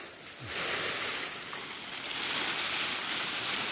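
Rustling of cut, leafy tree branches being handled and pulled, in rushing swells that rise and fall every second or two.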